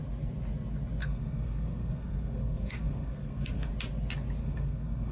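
A glass hot sauce bottle clinking lightly against a small shot glass as sauce is shaken into it: a few sharp ticks, most of them in the second half, with one clearer clink about two and a half seconds in.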